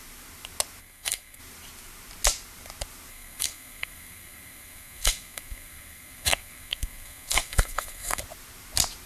Sound effects > Objects / House appliances
FX Cigarette Lighter 01
Smoke 'em if you get 'em.
zippo, cigarette, smoking, lighter, fx